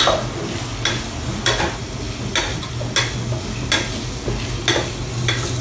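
Wooden spatula stirring onions frying in oil in a steel pot, knocking against the pot's side about every two-thirds of a second over a faint sizzle and a steady low hum.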